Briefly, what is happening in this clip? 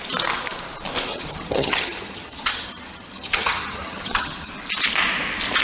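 Boots squelching and sloshing through deep mud and standing water in an irregular run of wet footsteps, the mud sucking the boots in at each step.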